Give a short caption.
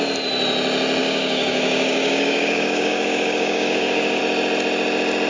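Remote-control Caterpillar D9 model bulldozer running with a steady, engine-like drone while it works in mud.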